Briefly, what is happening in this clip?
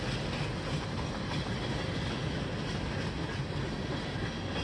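Freight train of tank cars and centerbeam flatcars rolling past close by: a steady, loud rumble of steel wheels on rail with a rapid clickety-clack of wheels over the rail joints.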